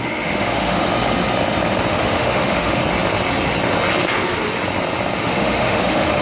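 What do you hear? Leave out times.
Roomba robot vacuum running, heard from on top of the machine: a steady whir of its motor and brushes with several sharp knocks spread through the stretch as it bumps into things.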